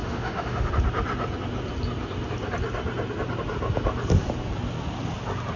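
A dog panting steadily, with one brief click about four seconds in.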